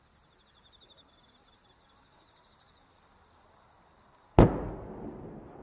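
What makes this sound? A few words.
firework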